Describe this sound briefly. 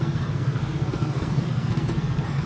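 An engine idling steadily, a low pulsing hum that holds even throughout.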